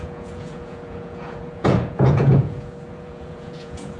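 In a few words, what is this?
boat lift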